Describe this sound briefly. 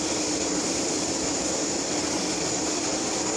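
Hong Kong MTR Island Line M-Train running in the tunnel, heard from inside the car.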